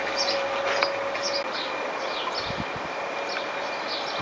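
A small bird chirping over and over, about two short falling chirps a second, with a few soft low thumps in the middle and near the end.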